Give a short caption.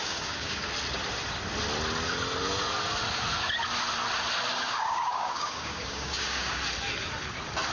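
A hatchback car's engine revving up and down as it is manoeuvred hard around a tight cone course.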